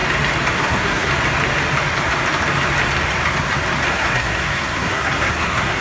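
HO scale model coal train rolling along its track: a faint steady whir of the wheels on the rails and the locomotives' drive, with occasional light clicks.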